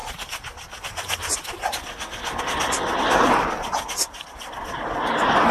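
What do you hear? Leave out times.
Roadside traffic noise.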